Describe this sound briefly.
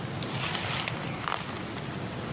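Steady low outdoor rumble with a few sharp clicks and crackles scattered through it.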